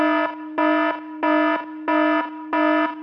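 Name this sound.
alarm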